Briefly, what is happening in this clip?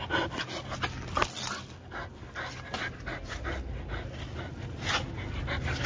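Pit bull panting hard through its clenched jaws while holding a firm grip on a tug rag, in short irregular breaths.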